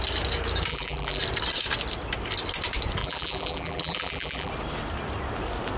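Hand-operated come-along ratcheting under load: about six short bursts of sharp metallic clicks, one for each stroke of the handle, as the chain draws tight on the log.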